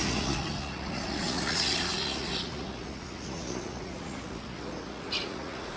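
City road traffic: a passing vehicle fades out over the first second, leaving a steady traffic hum, with a short hiss about five seconds in.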